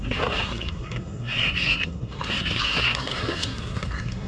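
A hooked bass splashing and thrashing in the shallows at the bank. Short buzzy animal calls repeat in the background, each about half a second long.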